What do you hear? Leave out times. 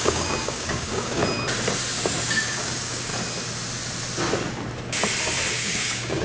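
Nurungji chip factory machinery.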